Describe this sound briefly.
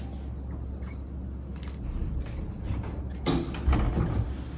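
A baby monkey whimpering.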